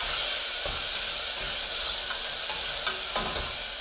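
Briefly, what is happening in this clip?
Minced garlic sizzling in hot oil in a stainless steel pot, stirred with a wooden spoon, with a few short knocks along the way.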